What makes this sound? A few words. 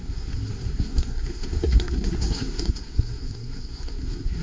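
bicycle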